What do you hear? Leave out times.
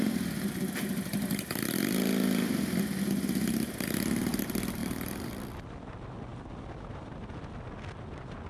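Antique motorcycle engine revving up and down as the bike pulls away.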